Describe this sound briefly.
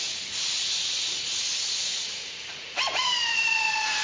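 Compressed air hissing in several bursts from a pneumatic clamping bench as its clamps are worked.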